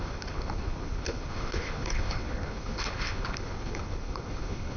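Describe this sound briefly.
Plastic loom hook clicking against the Rainbow Loom's plastic pins as rubber bands are pulled and looped: faint, irregular ticks, a few sharper than the rest.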